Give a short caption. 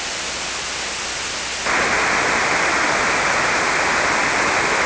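Shortwave receiver static and hiss from a Hermes-based ANAN-10 software-defined radio as it is switched between receivers on different amateur bands.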